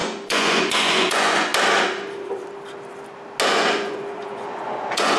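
Hammer blows on a socket held over the end of a seized bolt, with the nut screwed back on to protect the threads: this is knocking the frozen bolt loose in its bore. About seven sharp metal strikes, five in quick succession, then two more spaced out, with a faint ringing tone between the early blows.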